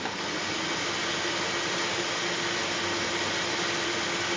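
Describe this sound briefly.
Lux D790 Royal canister vacuum cleaner, made by Electrolux with an 1150 W motor, running with a steady whine.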